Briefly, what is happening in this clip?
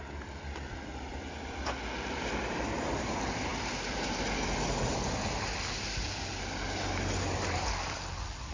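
A car drives past on a wet, slushy road, its tyre hiss swelling as it approaches and fading after it passes.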